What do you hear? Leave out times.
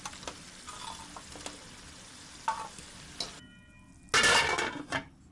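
Masala gravy sizzling steadily in a pan, with a few sharp clinks of a spoon against the pan as chicken pieces are added.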